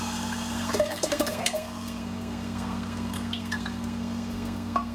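Evaporated milk pouring from a tipped can into a glass blender jar of coconut milk, with a few short clicks about half a second in.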